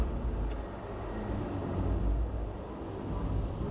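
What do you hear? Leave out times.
Riding an e-bike in city traffic: road and traffic noise with wind rumbling on the microphone.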